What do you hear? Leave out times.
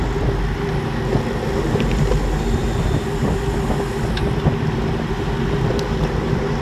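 Steady wind and road noise on a bicycle-mounted camera's microphone while riding at about 44 km/h: air rushing past and tyres rolling on asphalt.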